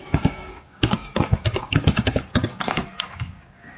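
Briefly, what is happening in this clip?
Typing on a computer keyboard.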